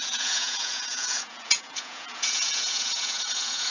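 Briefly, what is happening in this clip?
Hand-held turning chisel cutting a spinning mahogany spindle on a wood lathe: a loud hiss of shavings being cut, in long runs broken by short pauses where the tool comes off the wood, with a few sharp clicks.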